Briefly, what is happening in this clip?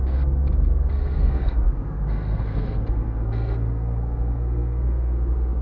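Car heard from inside its cabin: a low, quiet engine rumble while stopped.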